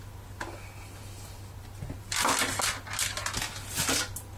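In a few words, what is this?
plastic packaging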